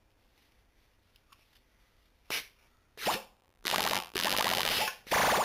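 Small Bristol scroll compressor run as an air motor on compressed air fed into its discharge, spinning very fast. From about two and a half seconds in it goes in bursts of loud hissing air with a fast buzzing rattle: two short bursts, then four longer ones of up to about a second.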